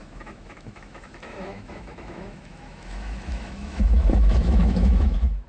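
Jeep Wrangler JK Rubicon's V6 engine running on an off-road obstacle. About four seconds in, a loud, deep booming rumble from the Jeep lasts about a second and a half, giving good bass, then stops suddenly.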